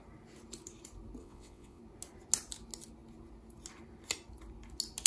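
Sharp little clicks and taps of fingers handling an Apple TV 4K's hard plastic casing and its cardboard box tray as the unit is lifted out. The loudest clicks come about two seconds in and in a quick cluster near the end, over a faint steady hum.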